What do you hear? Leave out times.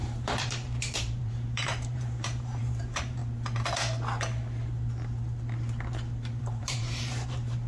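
New EK 3D 520 motorcycle drive chain clinking and rattling in scattered bursts of small metallic clicks as it is fed by hand over the rear sprocket, with a steady low hum underneath.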